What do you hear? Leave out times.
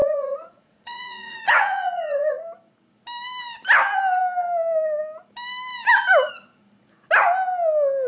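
Shih Tzu puppy howling over and over.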